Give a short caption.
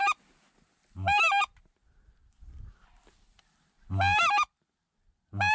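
Mouth-blown goose call blown close by, imitating wild geese to draw them in: a quick run of five short honks.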